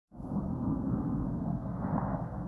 Apache helicopter flyover , windy day